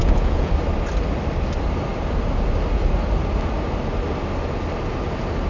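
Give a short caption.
Freight train tank cars rolling past at close range, their steel wheels running on the rails.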